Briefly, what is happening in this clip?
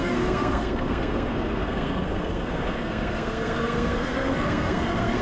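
Talaria Sting electric dirt bike's motor whining under way, its pitch falling, rising and falling again with the throttle, over a steady rushing noise.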